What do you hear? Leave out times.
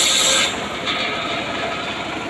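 Homemade log sawmill running with its engine pulsing steadily under the hissing whine of the saw blade cutting through a log.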